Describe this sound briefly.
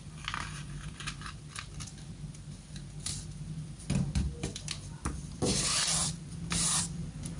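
A sheet of paper being folded and creased by hand: short, irregular rustles and crinkles of the paper, with a handful of louder swishes among them. A faint, steady low hum runs underneath.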